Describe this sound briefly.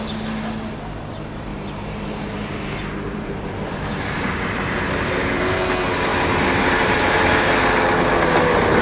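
Birds chirping.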